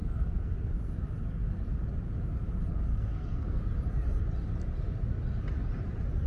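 Steady low rumble of city traffic and outdoor ambience, with a few faint short chirps.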